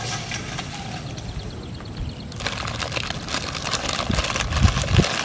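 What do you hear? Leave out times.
A plastic biscuit packet crinkling and crackling as it is handled and torn open by hand.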